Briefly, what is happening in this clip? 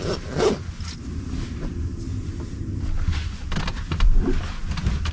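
Fabric rustling and shuffling as a jacket and blankets are gathered up and spread over a bed, with a few short knocks and scrapes.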